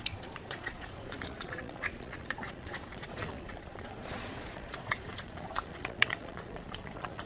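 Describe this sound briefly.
Two cats eating from small bowls, close to the microphone: a steady run of small, irregular wet clicks from chewing and lapping, with a few louder ones.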